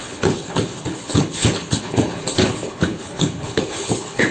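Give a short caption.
Bare hands patting and pressing a round of soft yeast dough flat on a wooden table.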